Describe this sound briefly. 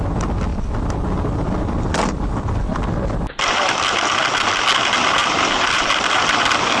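Car engines running hard under load, very loud. The sound is heard in two spliced stretches that start and stop abruptly: the first is deep and rumbling.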